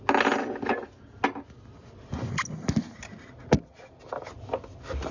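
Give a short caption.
Steel Jam-Buster wrench tapping, clicking and scraping against the metal bottom plate of a Badger garbage disposal as it is worked into the socket at the centre. Irregular metallic taps.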